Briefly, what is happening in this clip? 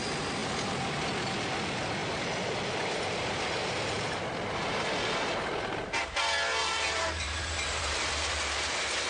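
A passenger train running along the track with a steady rumble and clatter of wheels on rails.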